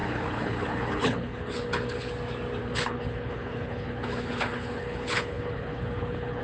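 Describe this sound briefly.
Boat engine running steadily.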